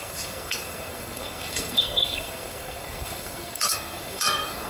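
Steel tongs clinking against a stainless steel plate as sticky pieces are set down: a few sharp clinks, the two loudest near the end ringing briefly like metal. A bird chirps briefly about two seconds in.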